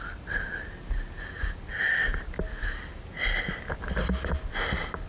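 Breathing close to the microphone, soft breaths coming about once a second, with a few sharp clicks of footsteps on a stony path in the second half.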